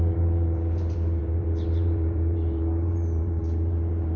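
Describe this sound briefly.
Small single-engine propeller plane flying over.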